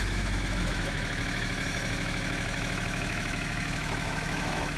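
Mahindra 1526 compact tractor's three-cylinder diesel engine idling steadily just after starting, a little louder in the first second before settling.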